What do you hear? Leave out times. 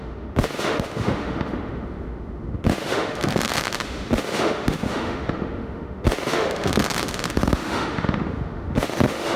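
A 500-gram consumer fireworks cake firing its shots in sequence.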